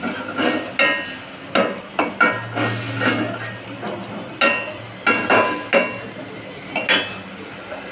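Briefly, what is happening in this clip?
Cooking utensils knocking and scraping against a stainless steel karahi as a thick masala is stirred, in irregular clinks.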